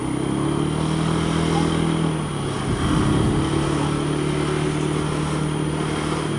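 Honda Dio scooter engine running under throttle as the scooter moves through traffic, a steady hum that holds nearly the same pitch, dipping briefly about two seconds in before picking up again.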